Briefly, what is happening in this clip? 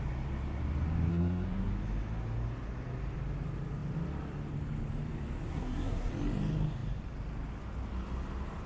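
City street traffic.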